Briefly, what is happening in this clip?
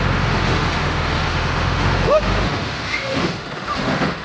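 Hino dump truck's diesel engine running under load.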